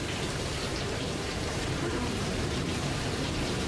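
Several shower heads spraying water steadily onto bodies and a tiled floor, with a woman singing softly underneath.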